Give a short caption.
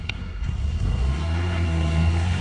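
Off-road vehicle engine running at low revs.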